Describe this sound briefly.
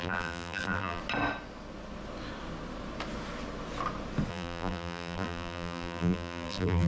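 Tapered wooden rolling pin being rolled back and forth over stacked pancake dough on a wooden cutting board.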